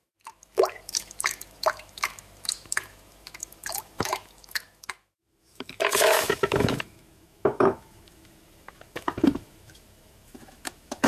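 Ingredients knocking and rattling as they drop into a plastic blender jar, then a high-power blender starts about ten and a half seconds in and runs loudly, its pitch rising and wavering as it blends carrots, celery, flax seeds and hazelnuts into a sauce.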